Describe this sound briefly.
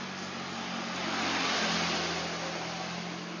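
A motor vehicle driving past.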